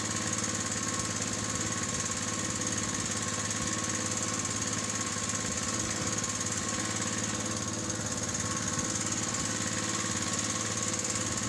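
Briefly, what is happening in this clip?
Small engine on an outrigger fishing boat running steadily at constant speed.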